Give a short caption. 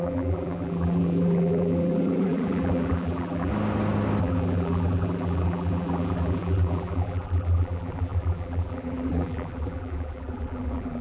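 VW Golf Mk1's 1.8 16-valve four-cylinder on twin Weber carburettors, through a Supersprint exhaust, running under load.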